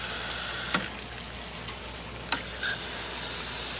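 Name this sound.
soda fountain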